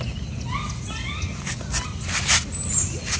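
A puppy giving a quick run of short, high whimpers about half a second in, over faint ticks of paws on concrete.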